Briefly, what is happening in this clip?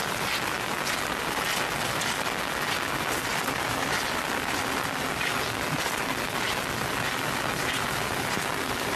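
Steady rain falling, a dense hiss with many individual drops ticking and splashing on hard surfaces.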